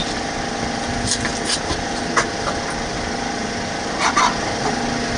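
Pen scratching on paper in a few short, faint strokes, the loudest pair about two-thirds of the way in, over a faint steady hum.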